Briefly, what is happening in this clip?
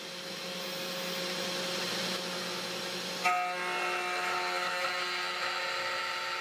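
CNC 3018 Pro Max router's spindle running steadily.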